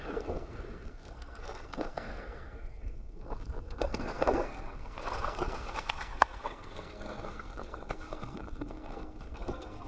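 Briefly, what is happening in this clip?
Water splashing as a hooked redfish fights at the surface of shallow water, with wind noise rumbling on the microphone.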